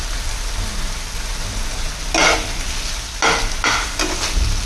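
Thick chicken masala frying with a low sizzle in a nonstick pan while a slotted steel spatula stirs it. Past the halfway mark the spatula scrapes and knocks against the pan several times in quick, sharp strokes.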